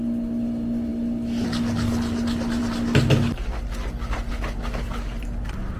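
Protein powder being spooned into a stainless steel shaker cup, and the cup then shaken. A run of clicks and rattles starts about a second in, with a louder knock a little past the middle, over a steady hum that weakens soon after.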